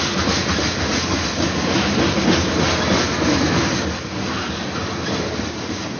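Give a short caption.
Loaded covered grain hopper cars rolling past at speed, steel wheels clicking and rumbling over the rails.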